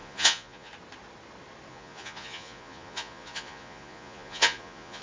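A few sharp clicks and knocks of hard plastic as a Dyson V6 charging dock is handled and turned over. The loudest comes about half a second in, with weaker taps in the middle and another loud click near the end.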